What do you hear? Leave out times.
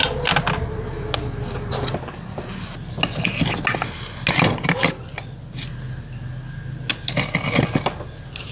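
Gears and small metal parts being handled on a motorcycle engine's gearbox shafts, with several sharp metal clicks.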